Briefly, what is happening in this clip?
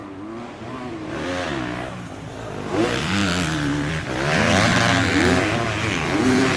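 250cc motocross bikes racing past, engines revving and dropping as the riders work the throttle and shift.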